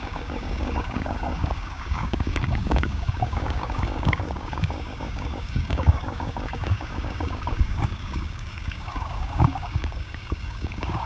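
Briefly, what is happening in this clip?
Muffled underwater sound picked up by a camera under the water: a continuous low rumble and water sloshing.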